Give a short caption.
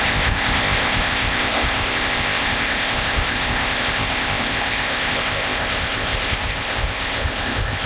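Helicopter in flight heard from a camera mounted on its outside: a loud, steady rush of rotor and engine noise mixed with wind on the microphone.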